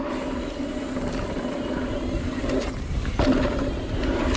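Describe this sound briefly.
Mountain bike rolling along dirt singletrack. Tyre and trail rumble mixes with wind buffeting the on-bike camera's microphone, under a steady buzzing hum that drops out briefly a few times.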